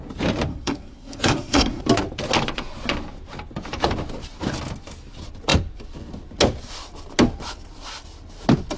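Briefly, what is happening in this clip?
Plastic dash-top trim panel of a 2007 Dodge Ram being pressed down by hand, its retaining clips snapping into place.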